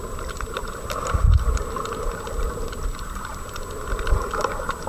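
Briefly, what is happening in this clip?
Underwater sound picked up by a waterproof camera's microphone: a muffled steady hiss scattered with many small clicks and crackles, and a thin steady high whine.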